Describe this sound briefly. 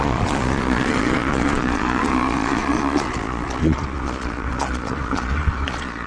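A car passes on the street.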